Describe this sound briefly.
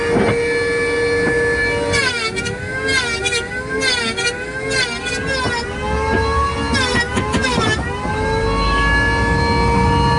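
Electric hand planer's motor whining, its pitch sagging each time it bites into the wood and climbing back as it frees up, over and over, with a few sharp knocks among it.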